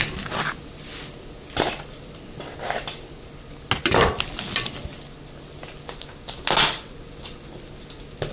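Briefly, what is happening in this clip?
Kitchen shears snapping through lamb rib bones.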